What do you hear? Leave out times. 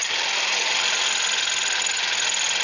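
Corded Black+Decker jigsaw running steadily, its blade cutting through a small piece of wood clamped in a bench vise.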